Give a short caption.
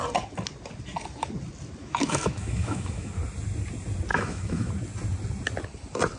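Scattered light clicks and knocks of kitchen work: a knife cutting quince and glass bottles being handled and filled.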